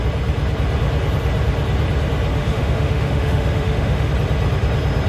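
Semi truck's diesel engine running steadily, a low rumble heard from inside the cab.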